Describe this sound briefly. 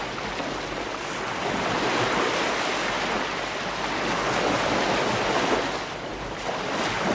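Ocean surf.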